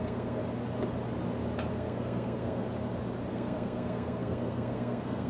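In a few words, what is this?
room hum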